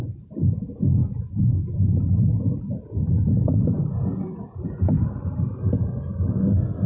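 Wind buffeting a phone microphone: an uneven low rumble that gusts up and down, with a few faint clicks.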